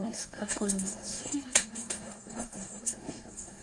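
Short swishes of a soft grass broom sweeping the floor, with one sharp click, the loudest sound, a little under two seconds in. A person's voice is heard briefly in the first second.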